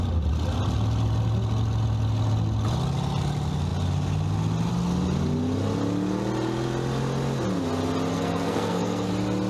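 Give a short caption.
Hot rod engine heard from inside the cabin on a drag-strip pass.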